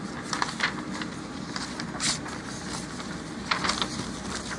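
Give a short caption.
Paper rustling in several short scratchy bursts as the drawing sheets are handled, over a steady room hiss and hum.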